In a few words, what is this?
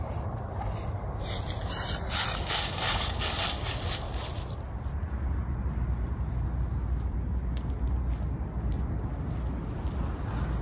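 footsteps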